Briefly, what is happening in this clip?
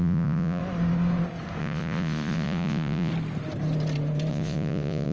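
Rally car engines running hard on a gravel stage, the note rising and dropping as the revs change.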